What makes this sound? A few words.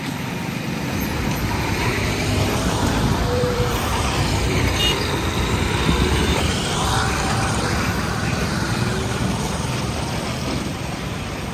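truck engine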